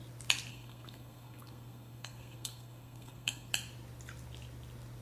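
A metal spoon clinking and scraping against a ceramic bowl several times, the sharpest clink about half a second in. A faint, steady low hum runs underneath.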